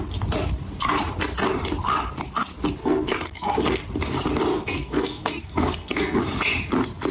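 Close-miked chewing of a mouthful of wet grey chalk paste: thick, sticky squelches and many sharp, irregular mouth clicks as the paste is worked between the teeth and lips.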